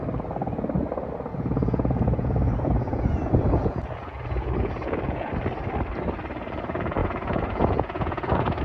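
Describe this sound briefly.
Helicopter in flight, its rotor chopping with a fast, even beat.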